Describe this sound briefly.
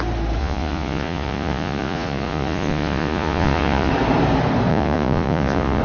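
Motor vehicle traffic on a cobbled street.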